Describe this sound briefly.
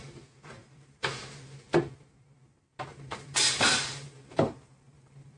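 Knocks and short scraping noises from a plastic spatula and a nonstick frying pan being handled on a glass-ceramic hob, over a faint low steady hum.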